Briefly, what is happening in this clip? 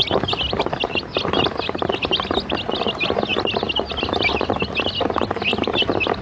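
A brood of day-old chicks peeping constantly, many high cheeps overlapping without a break, mixed with quick taps of beaks pecking feed off the bottom of a plastic basin.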